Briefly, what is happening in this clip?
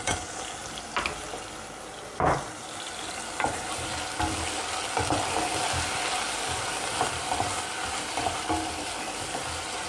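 Chicken pieces sizzling in oil in a frying pan while a wooden spatula stirs them, with scattered taps.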